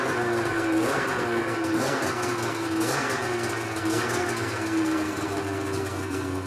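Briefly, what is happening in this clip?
Snowmobile engine started on the stand.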